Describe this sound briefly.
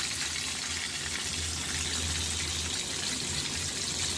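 Battered Bombay duck fish fritters deep-frying in hot oil in a small pan: a steady sizzle.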